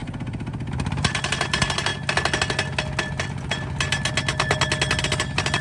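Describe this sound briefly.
Homemade hydraulic pile hammer rapidly pounding a steel fence post into the ground, with the D15 single-cylinder diesel engine that drives its hydraulics running underneath.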